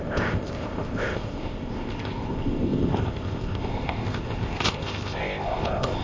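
Wind buffeting the action camera's microphone: a steady rushing noise with a low rumble. A sharp click about four and a half seconds in.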